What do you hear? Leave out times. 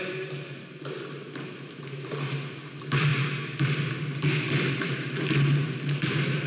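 Basketball bouncing on a hardwood gym floor amid running footsteps and short high sneaker squeaks, all echoing in a large hall, with players' voices in the background.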